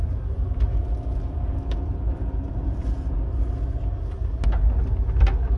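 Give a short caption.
Amtrak Superliner sleeper car rolling along, heard inside the roomette: a steady low rumble with a faint steady hum over it, and scattered sharp clicks.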